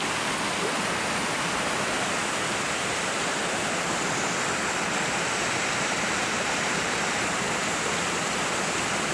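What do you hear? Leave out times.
Small mountain waterfall cascading over rocks: a steady rush of falling, splashing water.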